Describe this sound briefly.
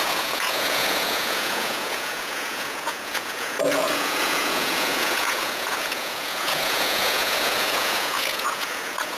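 Small waves breaking and washing up the shore.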